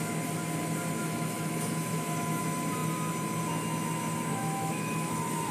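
Automatic car wash running over the car, heard from inside the cabin: a steady rush of water spray and wash machinery with a constant low hum.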